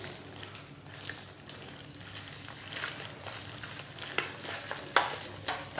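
Scissors cutting through bubble-wrap packaging, the plastic crinkling and rustling, with a few sharp clicks in the last two seconds, the loudest about five seconds in.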